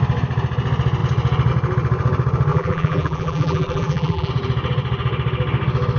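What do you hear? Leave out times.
Small gasoline engine of a go-kart-built mini pickup truck running as it is driven.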